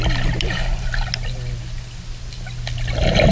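Underwater sound in a swimming pool: a steady low hum with scattered small clicks, then about three seconds in a louder burst of bubbling as a submerged swimmer breathes out.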